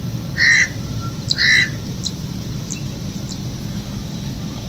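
A bird calling twice, two short calls about a second apart, over faint outdoor background noise.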